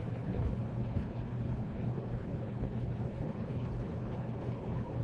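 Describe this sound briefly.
Steady low mechanical hum with a faint background hiss, broken by a few faint ticks.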